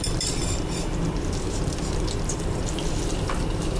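Thick masala gravy sizzling softly in a steel kadhai, with a few light clicks and scrapes as paneer cubes are tipped in from a glass bowl and stirred with a wooden spatula.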